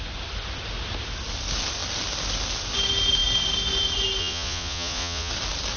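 Heavy monsoon rain falling steadily as a continuous hiss. About three seconds in, a steady tone sounds for about a second and a half over it.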